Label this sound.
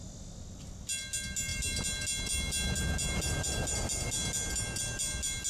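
crossing bell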